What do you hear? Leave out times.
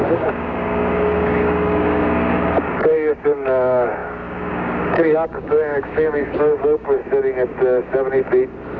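Steady hiss from an open radio link.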